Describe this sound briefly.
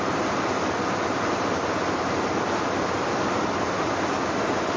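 Steady, loud mechanical running noise of multi-head embroidery machines on a factory floor.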